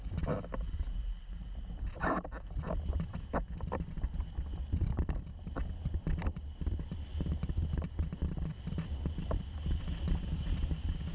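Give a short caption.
Wind buffeting an action camera's microphone over water rushing and slapping under a Starboard Rio Large windsurf board moving fast through chop, with many sharp splashes against the hull.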